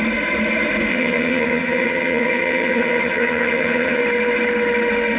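Zero DSR electric motorcycle riding along a gravel road: a steady whine from the electric motor and belt drive over tyre and road noise. The lowest tone of the whine drops out near the end.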